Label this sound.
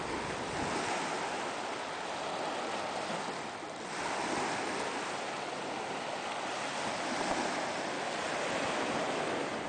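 ocean waves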